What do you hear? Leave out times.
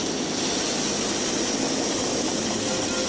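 Trieste–Opicina tram on its cable-hauled funicular section, approaching and passing slowly at close range. It makes a loud, steady mechanical whirring hum with a few held tones, and the level stays even the whole time.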